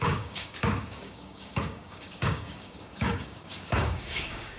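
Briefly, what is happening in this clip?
Basketball being dribbled on paving.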